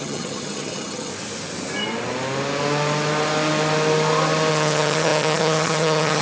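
Delta 120 mm 12 V dual-ball-bearing brushless computer fan starting up. About two seconds in, a whine of several tones rises in pitch and settles into a steady hum with a rush of air as the three-blade rotor reaches speed.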